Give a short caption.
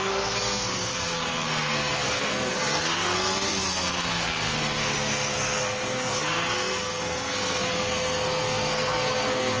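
MOOSOO U1400-PLUS upright vacuum cleaner running steadily with a constant whine, its hose-mounted pet-hair brush attachment being worked back and forth over a fabric couch cushion.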